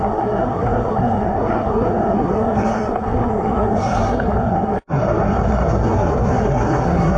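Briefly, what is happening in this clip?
Steady rush of wind across a bicycle-mounted camera's microphone while riding along a road, with tyre noise on the asphalt.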